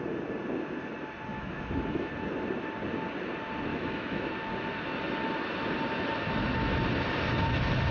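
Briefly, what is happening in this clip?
Four-engine Boeing 747 freighter's jet engines at takeoff thrust during the takeoff roll and rotation. The sound grows much louder as the aircraft approaches and passes.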